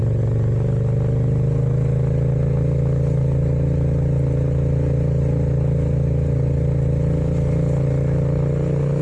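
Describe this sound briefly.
Yamaha MT-07's parallel-twin engine and exhaust running under way at a fairly steady throttle, its pitch drifting slightly up and down.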